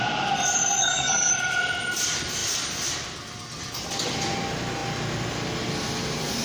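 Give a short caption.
A T1 subway train pulls into the station, running loudly along the platform.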